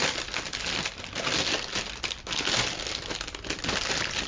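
Clear plastic wrapping crinkling in the hands as a packaged item is unwrapped, in irregular surges with no steady rhythm.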